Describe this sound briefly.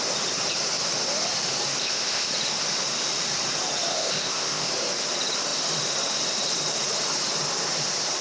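Evening insect chorus: a steady high-pitched drone.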